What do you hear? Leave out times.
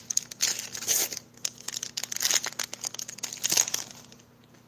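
Foil wrapper of a Pokémon trading-card booster pack being torn open and crinkled.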